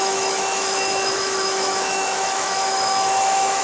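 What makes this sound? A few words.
vacuum cleaner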